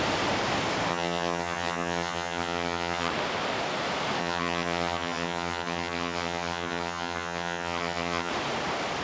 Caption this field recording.
Sound of the waves, Zoom H2n MS +XY